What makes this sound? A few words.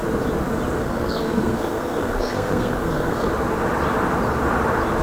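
hum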